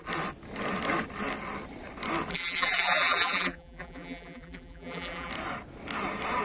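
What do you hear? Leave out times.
Small spinning reel (size 1000–2000) being wound in short spells as a small carp is brought in, its gears rasping.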